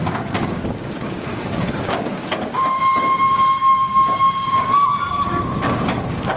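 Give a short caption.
Small saddle-tank steam locomotive starting off with a train of old goods wagons.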